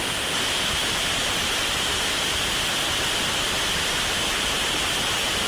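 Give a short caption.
Loud, steady wind rush on the microphone of a camera mounted on a motorcycle at motorway speed, an even hiss with no engine note standing out.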